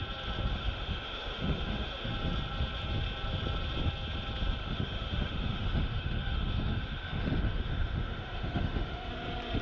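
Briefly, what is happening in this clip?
Wind rushing over a bike-mounted GoPro's microphone while riding.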